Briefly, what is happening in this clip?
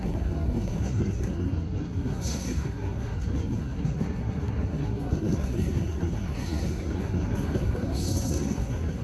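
Freight cars of a passing train rolling by close at steady speed: a continuous heavy rumble of steel wheels, clacking over the rail joints and junction switch, with a few brief high-pitched wheel squeals.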